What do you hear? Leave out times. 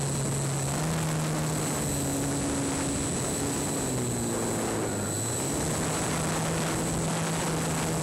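Radio-controlled model airplane's motor and propeller, heard from a camera mounted on the plane itself, loud and mixed with wind rush.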